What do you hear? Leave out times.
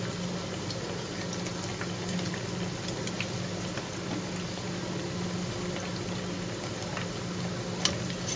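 Battered chikuwa deep-frying in a pan of oil: a steady sizzle, with occasional sharp clicks of metal tongs against the pan as the pieces are turned.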